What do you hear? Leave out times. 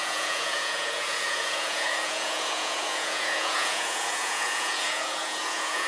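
Hair dryer blowing loudly on wet acrylic paint, a steady rush of air with a faint motor whine, used to blow a poured ring of paint out into a bloom.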